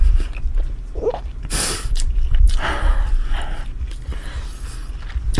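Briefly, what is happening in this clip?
A person chewing food close to the microphone: irregular wet mouth noises with a few sharp clicks.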